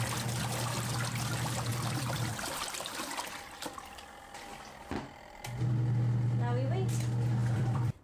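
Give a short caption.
Kuppet portable twin-tub washing machine's wash motor humming as it churns water and laundry in the wash tub.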